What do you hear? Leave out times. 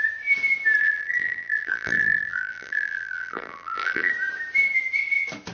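A person whistling a wandering tune, with irregular sharp taps alongside.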